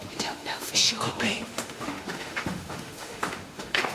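People whispering, with sharp hissing consonants loudest about a second in.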